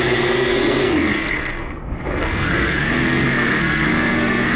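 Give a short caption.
Syma X5C quadcopter's small motors whining loudly with a rushing noise, heard from the drone's own camera.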